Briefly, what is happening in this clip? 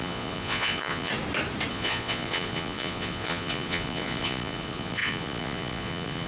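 Hands patting and pressing a ball of masa dough flat into a gordita.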